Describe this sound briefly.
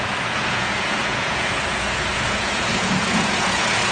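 HO-scale model train running on the layout's track.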